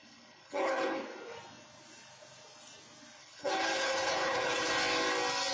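BNSF freight locomotive's air horn sounding a short blast about half a second in, then a long, loud blast from about three and a half seconds in to past six: the short-then-long end of the long-long-short-long grade-crossing signal. The locomotive sounds it because the crossing's wayside horns timed out.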